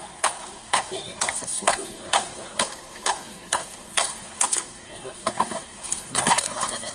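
A wooden stick hammers the back of a large blade to drive it through the head of a giant catla carp. There are sharp knocks about two a second for some five seconds, then lighter knocks and one longer, rougher sound.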